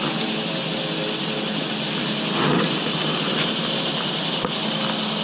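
Steady rushing hiss of flowing river water, with a soft knock about two and a half seconds in and a single sharp click about four and a half seconds in.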